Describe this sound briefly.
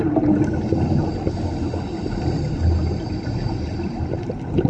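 Muffled rushing and gurgling of water heard underwater.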